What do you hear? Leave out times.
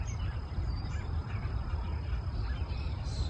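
Wind rumbling on the microphone in open farmland.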